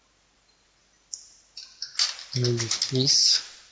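Computer keyboard typing a short burst of keystrokes, starting about a second in, as a post title is entered. A man speaks a couple of words over it in the second half, the loudest sound.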